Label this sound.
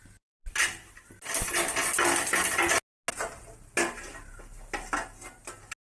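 cookware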